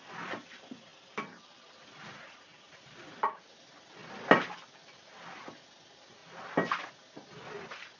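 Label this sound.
scraper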